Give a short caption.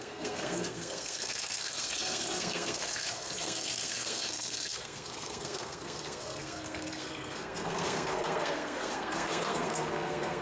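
Water running from a faucet into a sink, with hands catching the stream.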